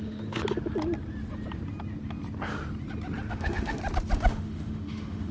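Feral pigeons cooing in short wavering calls over a steady low hum.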